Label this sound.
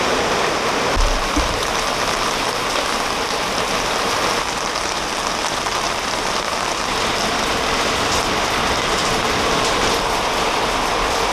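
rain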